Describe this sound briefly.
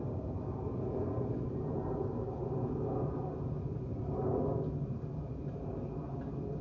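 Air conditioner's outdoor fan unit running with a steady low hum.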